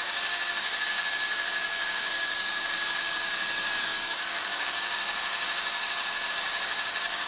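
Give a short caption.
A wire wheel brush spinning in a drill press scrubs a cast aluminium drill housing with a steady hiss.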